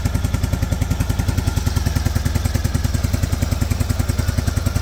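1955 Harley-Davidson FL Panhead V-twin engine idling with an even, rapid beat, back running after about 20 years sitting.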